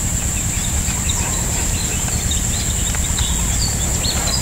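Outdoor ambience: a few short, faint bird chirps scattered over a steady high-pitched insect drone and a low wind rumble.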